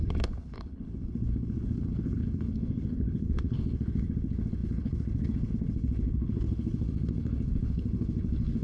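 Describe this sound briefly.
Yamaha MT-01's big V-twin engine running at low speed and idle, a steady deep throb.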